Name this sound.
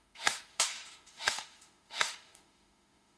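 airsoft gun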